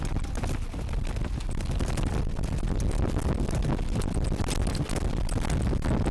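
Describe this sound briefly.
Bicycle child trailer rolling over pavement, heard from a camera riding inside it: a loud, steady rumble and rattle of the trailer's wheels and frame that sets in as it starts moving.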